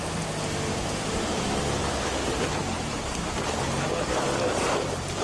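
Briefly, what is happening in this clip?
Ford Bronco's engine running steadily as it drives through a water crossing, with water splashing and churning around the truck.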